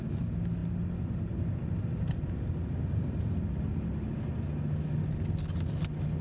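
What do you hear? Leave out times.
Car engine and tyre noise heard from inside the cabin while driving.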